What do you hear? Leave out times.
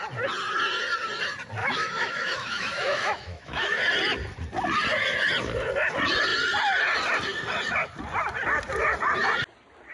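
A wild boar squealing while a pack of hunting dogs barks and yaps at it as they hold it at bay. It opens with a series of long, high squeals.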